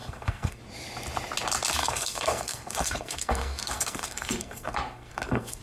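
Hands handling a cardboard Bowman High Tek hobby box and lifting out its foil-wrapped pack: irregular rustles, crinkles and light taps of cardboard and foil.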